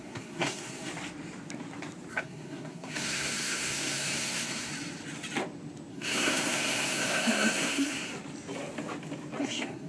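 LEGO robot's geared electric motors whining as it drives across the competition mat, in two runs of about two and a half seconds each with a short pause between, plus a few light clicks and knocks of plastic parts.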